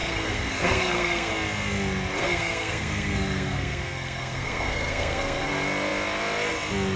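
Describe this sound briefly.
Porsche 718 Cayman GT4 Clubsport's flat-six engine, heard from inside the cabin, pulling hard at full throttle.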